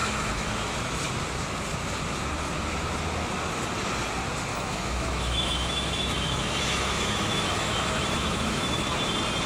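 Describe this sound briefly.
Steady, loud background din of a crowded elevated train station platform, much like road traffic noise.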